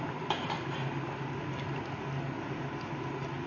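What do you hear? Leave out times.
Steady low hum and hiss of kitchen noise.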